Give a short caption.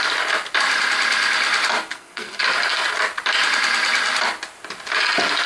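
Rotary telephone dial being dialled one digit after another.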